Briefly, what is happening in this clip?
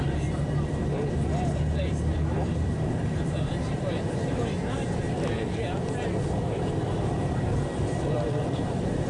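Inside a moving coach: a steady low drone of the engine and road noise, with passengers talking indistinctly over it.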